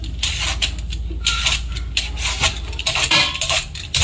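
Metal Y-shaped vegetable peeler scraping the skin off a raw butternut squash in quick repeated strokes, about two or three a second, the sharpest about three seconds in. A low steady hum lies underneath.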